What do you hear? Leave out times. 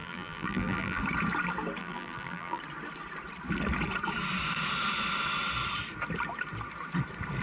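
Scuba diver breathing through a regulator underwater.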